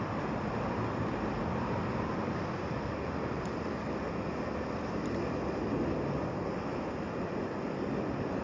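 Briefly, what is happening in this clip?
High-powered gas torch burning steadily against a block: a constant rushing noise.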